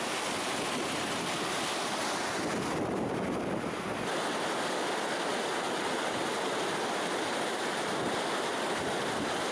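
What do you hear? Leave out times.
Waterfall rushing.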